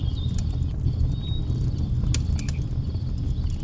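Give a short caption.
Campfire crackling: a steady low rush from the flames with sharp pops now and then, over faint, repeated insect chirps.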